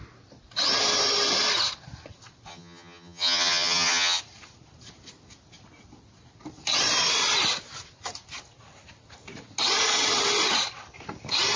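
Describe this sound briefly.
DEWALT 20V MAX brushless compact hammer drill (DCD778) drilling pilot holes into a wooden retaining-wall timber in short bursts.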